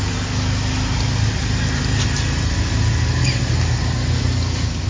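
Steady low rumble of a motor vehicle's engine running.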